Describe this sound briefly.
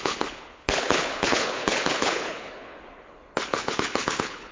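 Funke Swoboda compound firework cake firing in volleys.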